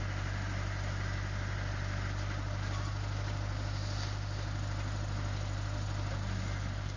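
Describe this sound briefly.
Tractor engine running steadily, driving the backhoe's hydraulic pump through the PTO shaft while the backhoe digs a trench.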